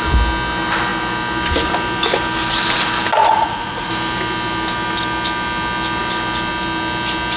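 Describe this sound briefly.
Steady electrical hum, with scattered light clicks and a few sharper knocks.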